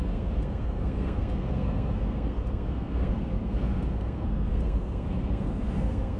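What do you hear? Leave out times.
Steady road and engine noise from inside a vehicle cab at highway speed: a low rumble with a faint steady hum over it.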